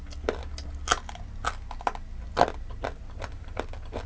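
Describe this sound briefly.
A person eating with their hands right at the microphone: crunchy bites and wet chewing and lip clicks from fried tilapia and rice.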